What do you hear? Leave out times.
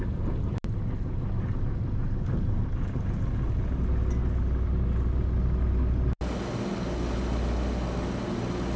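Catamaran's engines running steadily under way, a low drone.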